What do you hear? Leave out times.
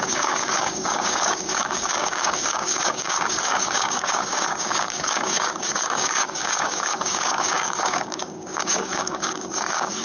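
Thin clear plastic bag crinkling and paper banknotes rustling as hands dig through the bag and count out stacks of bills, close to the microphone. The crinkling runs continuously.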